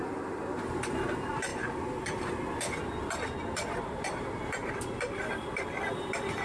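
A steel spatula striking a large flat iron griddle (tawa) about twice a second, with sharp metallic clinks, as bhaji is mashed and mixed. The strikes begin about half a second in, over steady background noise from the stall.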